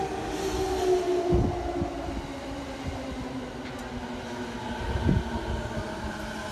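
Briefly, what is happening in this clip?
Electric commuter train of the JR Musashino Line pulling in and slowing past the camera: a whine that falls slowly in pitch as it brakes, growing louder as the cars arrive, with four heavy thumps of wheels over rail joints.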